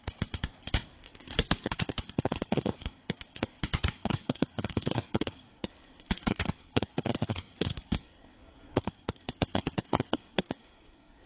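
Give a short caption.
Fireworks display: a dense, rapid barrage of bangs and pops from rising comets and aerial shell bursts.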